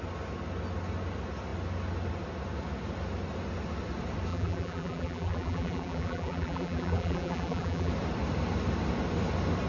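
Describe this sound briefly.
MBTA commuter rail coaches rolling slowly past on jointed track, with a steady low diesel drone and loudness building gradually.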